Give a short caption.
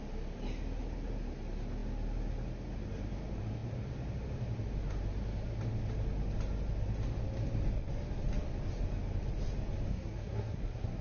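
Scania N320 city bus under way, heard from the driver's cab.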